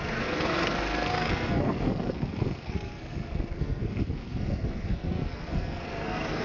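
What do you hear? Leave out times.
Small petrol go-kart engines running on the track, their note rising and falling as the karts speed up and slow through the corners.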